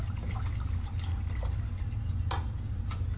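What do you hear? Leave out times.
A wire whisk stirring thick milk sauce in a large metal pot: steady liquid sloshing and swishing, with a few sharp clinks of metal against the pot, over a constant low hum.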